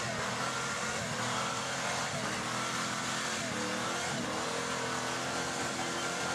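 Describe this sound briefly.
Jeep Grand Cherokee ZJ's engine revving hard under load on a steep dirt hill climb, its pitch rising and falling as the throttle is worked, over the noise of tyres spinning and throwing dirt.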